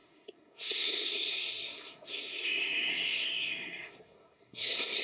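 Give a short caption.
A person breathing heavily and deliberately into a close microphone: about a dozen long, hissy breaths in and out with short pauses between them.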